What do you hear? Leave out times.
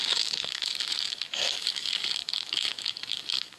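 Thin plastic bag of flour crinkling as it is handled and tipped to pour. First a few scattered light rustles and clicks.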